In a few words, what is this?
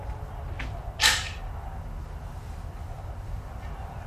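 knock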